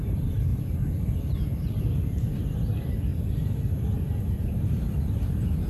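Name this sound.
outdoor ambience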